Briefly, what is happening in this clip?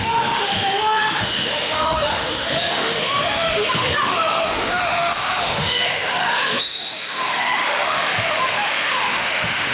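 Youth basketball game in a large gym: a basketball bouncing on the hardwood floor again and again, with many players and spectators shouting and talking over one another throughout.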